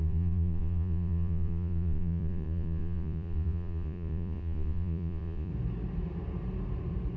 Kelmė, Lithuania, rain pipe
contact microphones on rain pipe of evangelic church
12 June 2019